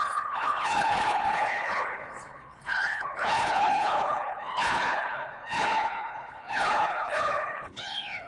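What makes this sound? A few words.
dog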